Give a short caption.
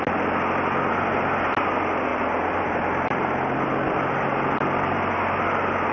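Motorcycle engine running at a steady speed under rushing wind noise while riding.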